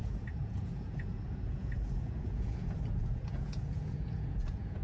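Low, steady road rumble and tyre noise heard inside the cabin of a Tesla electric car as it drives along, with no engine sound.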